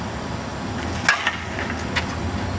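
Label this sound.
softball bat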